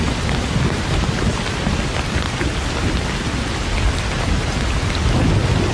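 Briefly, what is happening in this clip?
Steady rain falling on grass and vegetation, with many separate drop ticks.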